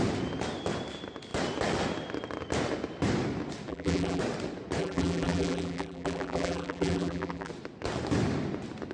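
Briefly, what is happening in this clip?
Mascletà: a dense, unbroken barrage of ground-level firecrackers (masclets) banging in rapid strings, loud throughout.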